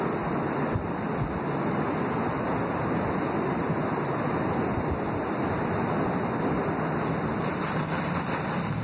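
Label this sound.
storm wind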